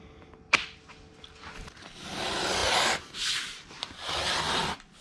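A sharp click a little under half a second in, then a knife scoring the paper face of a drywall sheet: a long scratchy stroke, a short one, and another long one.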